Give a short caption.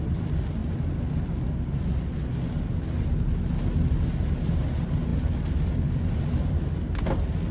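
Car driving on a wet road in heavy typhoon rain: a steady low rumble of tyre and road noise mixed with rain on the car.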